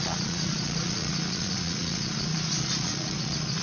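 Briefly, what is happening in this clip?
A steady low engine-like hum runs throughout.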